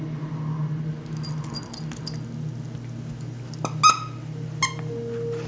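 Light jingling of a dog's collar tags, then a plush squeaky dog toy squeaking twice, loud and short, about three and a half seconds in and again a second later.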